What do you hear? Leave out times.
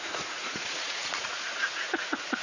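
Footsteps and brushing through leafy undergrowth over a rocky trail: scattered snaps and clicks.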